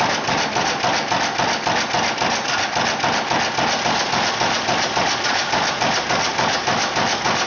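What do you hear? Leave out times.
Circa-1918 Blaisdell four-stroke engine-compressor (65 hp, 180 rpm) running.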